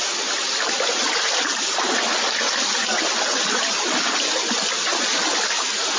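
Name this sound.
stream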